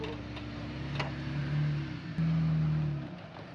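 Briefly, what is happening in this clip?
Lifted Jeep rock crawler's engine pulling it up a steep rock ledge, the revs rising and falling as the driver feeds throttle.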